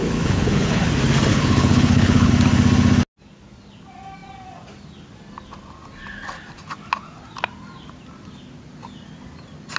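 A motor vehicle engine running steadily and growing louder, cut off abruptly about three seconds in. After that, quiet outdoor background with a few faint chirps and several sharp clicks.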